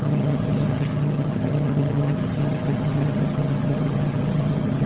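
Room tone: a steady low hum with a faint steady tone above it, and a couple of faint ticks about half a second in.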